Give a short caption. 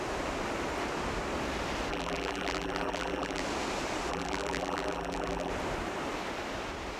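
Ocean surf breaking on a sandy beach.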